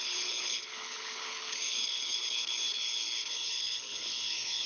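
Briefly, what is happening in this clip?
MIG welder arc crackling and hissing on a quarter-inch steel truck frame rail.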